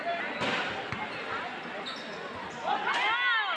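Basketball bouncing on a hard court, a few sharp thuds about half a second in, amid the shouts of players and spectators. A long rising-and-falling shout comes near the end.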